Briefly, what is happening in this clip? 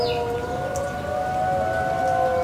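Several outdoor warning sirens sounding together, each a steady wail whose pitch slowly rises and falls, so that the tones drift across one another.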